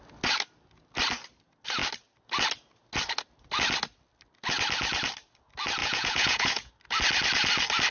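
Airsoft rifle firing: six short bursts about two thirds of a second apart, then four longer bursts of rapid automatic fire, each about a second long.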